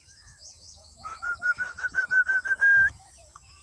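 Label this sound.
bird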